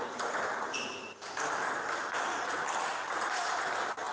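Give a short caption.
Celluloid-type plastic table tennis ball clicking in a series of short, sharp taps as it bounces off table tops and rackets.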